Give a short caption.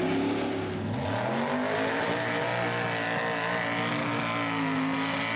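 Lifted mud trucks' engines running hard and revving as they drive through mud and water, the pitch rising and falling in several swoops before holding high and steady. The first part is mixed with the noise of churning water and mud.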